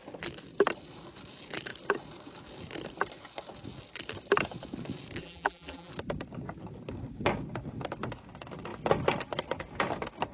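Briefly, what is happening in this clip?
Marbles rolling through a plastic marble run.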